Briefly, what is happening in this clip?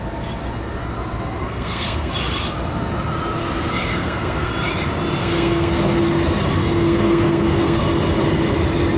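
Light-rail tram running round a tight curve past the listener.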